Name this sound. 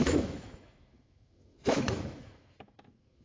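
rifle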